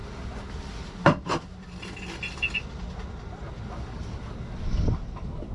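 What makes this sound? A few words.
knocking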